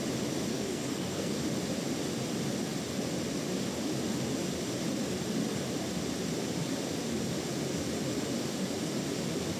Soundscapes > Nature
Waterfall River Capdella (Spain)
Medium waterfall in the Cabdella River.
river, liquid